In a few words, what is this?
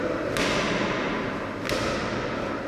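medicine ball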